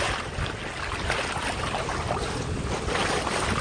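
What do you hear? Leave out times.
Water washing along the hull of a Hunter 356 sailboat under way, with wind buffeting the microphone as a steady low rumble.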